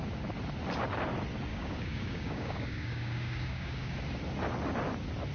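Wind buffeting the microphone over a steady rush of water from the overflowing creek, swelling in gusts. A low steady hum joins about halfway through, and the sound cuts out for a moment near the end.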